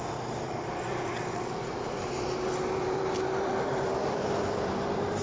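Yamaha sport motorcycle idling at a standstill, with a faint steady whine that slowly rises in pitch. A short hiss sounds near the end.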